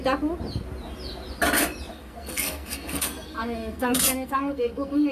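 Stainless-steel utensils clinking and scraping against a steel cooking pot as an ingredient is tipped in and mixed, with a few sharp knocks between about one and a half and four seconds in.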